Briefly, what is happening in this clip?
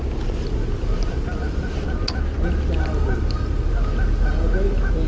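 Fast-running creek water.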